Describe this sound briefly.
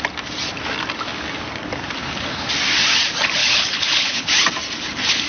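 Fixed-spool reel being wound steadily against a hooked skimmer bream, a continuous whirring whine.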